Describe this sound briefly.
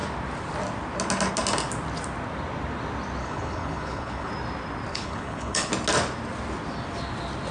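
Large shears snipping through drysuit rubber.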